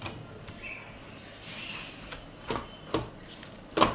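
Computer mouse clicking: three sharp clicks in the second half, the last one the loudest.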